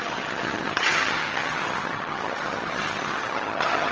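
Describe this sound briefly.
Ice hockey play on a rink. Skates scrape steadily on the ice, broken by about nine sharp cracks of sticks on the puck and the puck against the boards, each echoing briefly in the hall.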